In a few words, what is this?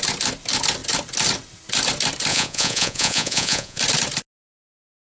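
typewriter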